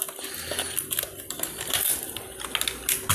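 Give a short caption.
Scissors snipping the ties that hold a toy car in its box.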